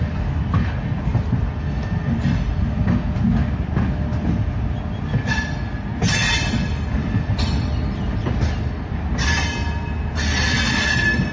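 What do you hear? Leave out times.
Passenger train running on the rails, heard from the open coach door: a steady rumble of wheels on track.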